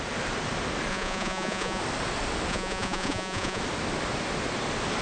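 Waterfall of the Sainte-Anne Canyon rushing far below: a steady, even wash of falling water with no let-up.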